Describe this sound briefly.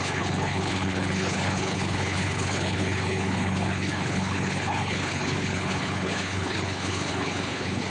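A steady low mechanical hum over outdoor street noise.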